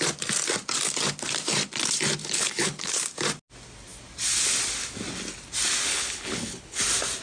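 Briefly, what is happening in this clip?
Slime being squeezed and pressed by hand, giving dense runs of crackling, popping clicks that swell and fade.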